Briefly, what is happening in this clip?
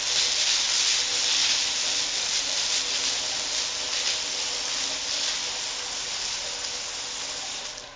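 Water spraying hard from a hose onto a concrete floor.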